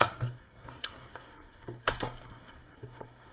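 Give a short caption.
Irregular light clicks and knocks of hard plastic chainsaw housing parts being handled and worked apart by hand, over a low steady background hum.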